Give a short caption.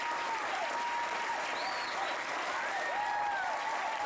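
Audience and cast applauding loudly and steadily, with a few voices whooping and cheering over the clapping.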